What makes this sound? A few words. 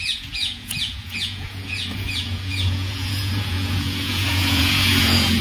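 tractor engine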